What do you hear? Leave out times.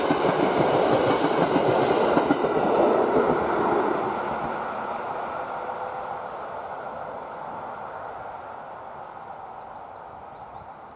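EN57AL electric multiple unit passing by.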